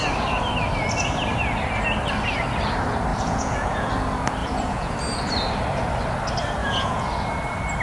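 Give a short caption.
Outdoor background with a steady low hum and many birds chirping and calling in short, scattered notes.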